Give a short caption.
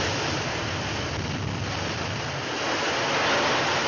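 Loud rush of water flooding into a sinking ship's passageway. It starts suddenly and holds steady as a dense rushing noise.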